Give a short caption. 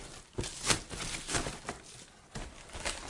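A cardboard parcel being opened by hand: plastic wrapping crinkling, and packing tape and cardboard tearing, in irregular rustles and rips with a few short pauses.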